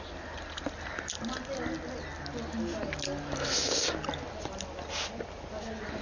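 Close-up chewing of rice and chicken eaten by hand, with scattered wet mouth clicks and a louder noisy mouth sound about four seconds in.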